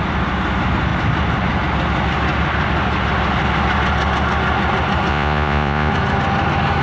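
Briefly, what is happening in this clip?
GE C36-7i diesel locomotive pulling away with a freight train.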